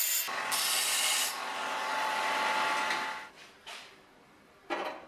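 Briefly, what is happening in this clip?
Bench belt sander running with a small steel patch ground against the belt.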